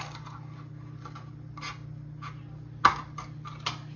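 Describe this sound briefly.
Rasping, scraping strokes of a blade cutting into a paperboard coconut-milk carton, coming in irregular bursts.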